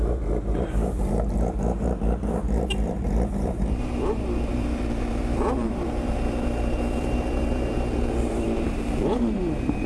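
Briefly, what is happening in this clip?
Kawasaki sport motorcycle engines.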